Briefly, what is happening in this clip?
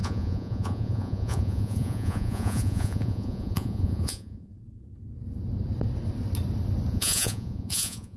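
Handling of a sewer snake's steel cable and metal cutter head: rubbing and scattered metal clicks as the cutter is fitted to the cable end.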